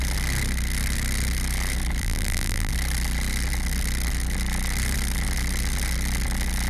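Personal watercraft engine running steadily under way, loud, with heavy wind and rushing noise on the hull-mounted microphone.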